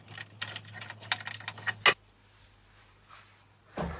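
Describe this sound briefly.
Workshop handling noises on a Husqvarna Rider riding mower.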